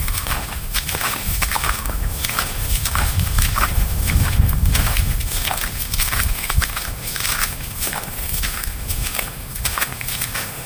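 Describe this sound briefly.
Wind rumbling on the microphone.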